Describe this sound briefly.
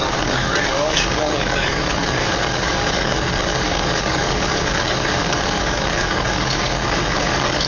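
Steady loud rush of jet engine and airflow noise on a Boeing 777 flight deck, with a low hum under it and a thin high whine.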